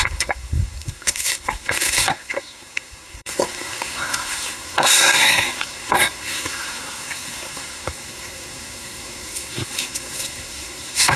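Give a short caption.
Large knife slicing a red onion on a wooden cutting board.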